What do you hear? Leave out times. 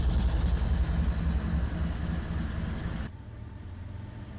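Diesel freight locomotives passing close by with a heavy, steady engine drone.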